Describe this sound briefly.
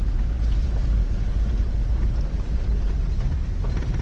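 Car cabin noise while driving through heavy rain: a loud, steady low rumble of the engine and tyres with rain hitting the body and windscreen.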